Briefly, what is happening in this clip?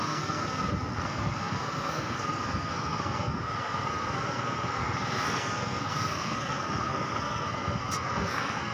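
Vehicle engine running steadily on the move, with road and wind noise and a constant high whine.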